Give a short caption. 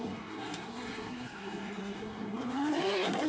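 Drift car engine revving up and down, with three loud bursts of tyre squeal as the car slides.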